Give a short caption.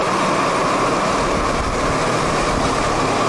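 Engine of a big self-propelled boat mover (a straddle-type boat lift) running steadily and loud as it drives slowly past on gravel.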